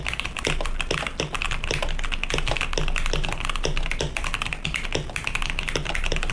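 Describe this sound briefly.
Two mechanical keyboards, a KBD67 Lite and a D65, typed on at the same time.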